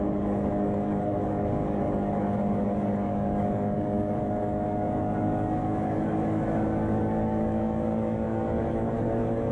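Racing Zastava Yugo's engine at high revs under load, heard from inside the cabin. The note holds high, then climbs steadily through the second half as the car accelerates.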